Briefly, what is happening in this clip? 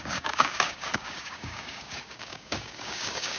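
Cotton swab scrubbing carbon deposits out of the bore of a throttle body: an irregular rubbing and scratching with many small clicks.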